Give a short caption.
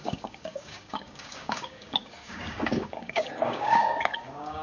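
Liquid glugging from an upturned glass bottle, with irregular gulps and gurgles as it is chugged in one long drink.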